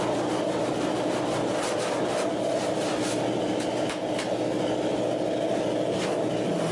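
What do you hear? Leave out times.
Repeated scraping strokes of a hand tool shaping hardened body filler on a truck cab's steel rear panel. A steady hum runs underneath.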